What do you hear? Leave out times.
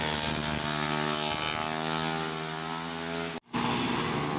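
Small motorcycle engines running hard through a curve.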